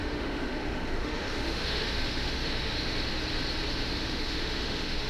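The Scania F113 bus's front-mounted six-cylinder diesel engine running steadily, heard from inside the cabin right beside its engine cover: a deep rumble, with a higher hiss growing about two seconds in.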